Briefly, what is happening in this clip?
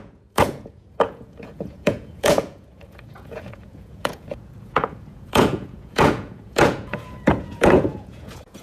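Chinese cleaver chopping through lamb bones and a rack of lamb ribs on a thick wooden chopping board.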